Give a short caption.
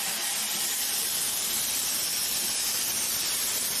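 Steam escaping from a small steam tank locomotive: a loud, steady hiss.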